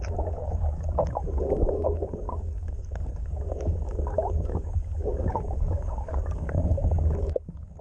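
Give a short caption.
Muffled underwater sound picked up by a camera in its waterproof housing while snorkeling over a reef: a low rumble of moving water that swells and eases, with many faint scattered clicks.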